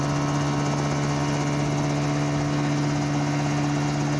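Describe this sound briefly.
Engine of a homemade coaxial helicopter running steadily, its pitch and loudness rising slowly as the rotors spin up.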